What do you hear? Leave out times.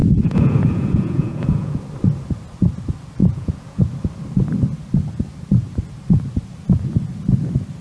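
A woman's heartbeat after a workout, beating steadily in an even train of low thumps.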